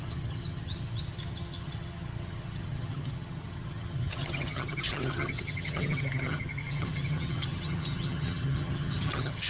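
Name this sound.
bird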